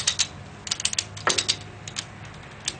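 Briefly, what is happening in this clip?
Metal rigging hardware on a lifting strap and chain clicking and clinking as it is handled: short irregular runs of quick sharp clicks.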